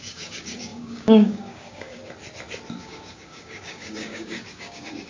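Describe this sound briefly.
Green crayon rubbing back and forth on the paper of a colouring book.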